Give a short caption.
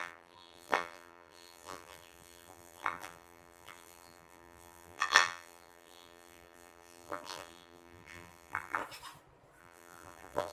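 Cleaver knocking on a plastic cutting board while cutting boiled chicken breast into small pieces: single sharp knocks at an irregular pace with pauses between.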